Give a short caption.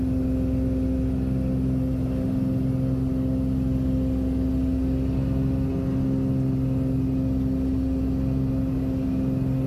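Light airplane's engine and propeller droning steadily at approach power, heard inside the cockpit: one constant tone with overtones, no change in pitch or level.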